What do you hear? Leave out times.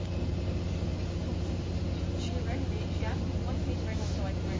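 Inside a moving double-decker bus: a steady low diesel engine hum with road noise and light rattles.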